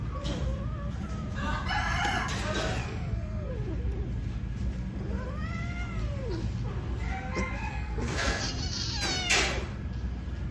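A mating pair of cats, a queen in heat under a tom, yowling: drawn-out calls that rise and then fall in pitch, repeated several times.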